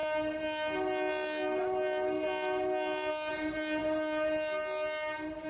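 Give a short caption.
A train horn blowing one long, sustained chord of several notes, with the lower notes cutting in and out, over train running noise.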